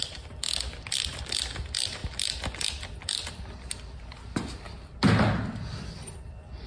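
Ratchet wrench with a socket on an extension clicking in short strokes, roughly two a second, as a bolt on a Harley-Davidson Sportster engine is loosened. About five seconds in comes a single louder metal clunk.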